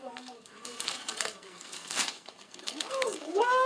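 Wrapping paper being ripped and crumpled off a gift box in several short tears, with one longer rip about two seconds in. Near the end a woman's drawn-out "wow" is the loudest sound.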